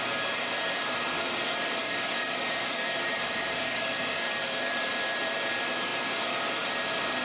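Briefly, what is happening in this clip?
Vutek UV-curable wide-format printer running as it prints, a steady machine whir and hiss with several constant tones.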